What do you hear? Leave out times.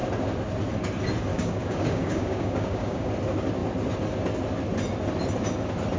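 A train running along the track, heard at the coupling between an EMD G12 diesel locomotive and the next vehicle. A steady rumble of engine and wheels on rails, with a clatter of small knocks.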